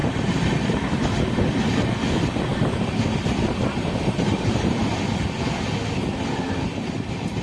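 Express passenger train running along the track: a steady, loud rumble of wheels on rail with some clickety-clack, easing slightly near the end.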